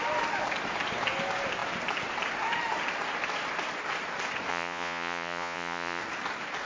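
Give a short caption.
Concert audience applauding, a dense steady clapping that eases slightly over the half minute.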